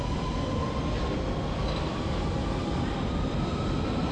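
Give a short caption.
London Underground 1992 stock Central line train pulling out.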